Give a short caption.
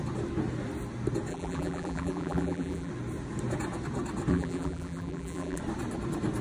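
A coin scraping the coating off a scratch-off lottery ticket, a continuous rough scratching.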